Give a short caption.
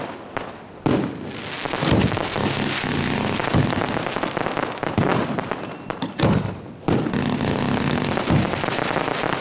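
Aerial fireworks display going off in a dense barrage: many sharp bangs of bursting shells overlapping with crackling, with only brief lulls between volleys.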